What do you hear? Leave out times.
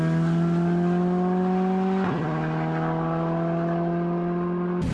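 Škoda Fabia Rally2 rally car's turbocharged four-cylinder engine revving hard at full throttle. Its note climbs and drops again and again as it changes up through the gears.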